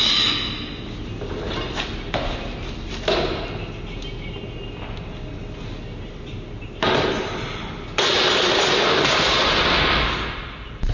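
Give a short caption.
A heavy bench press set: a loaded barbell knocking and clanking in the bench's rack hooks, with a few sharp metal knocks.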